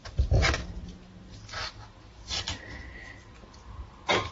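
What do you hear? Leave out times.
Insulating tape being handled and wrapped around the soldered contacts of a small electric motor, with faint scattered crackles and light clicks from the tape and the metal gearbox being handled.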